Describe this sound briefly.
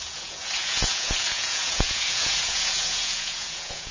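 Food sizzling in hot oil in a cooking pan as fish curry is cooked, with a spatula stirring and clicking against the pan.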